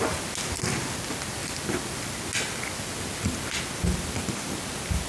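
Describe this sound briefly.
Hands handling a cotton hoodie at its collar snap buttons: a handful of quiet, sharp clicks.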